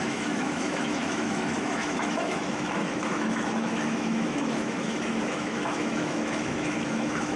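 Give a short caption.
Water running from a chrome wall tap and splashing into a bucket as it fills.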